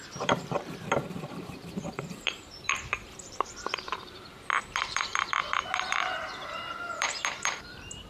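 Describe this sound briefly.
Pestle pounding in a small mortar.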